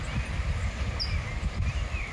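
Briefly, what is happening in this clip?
Outdoor birdsong.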